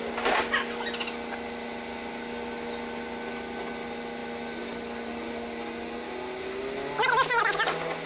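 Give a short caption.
A steady mechanical hum runs throughout.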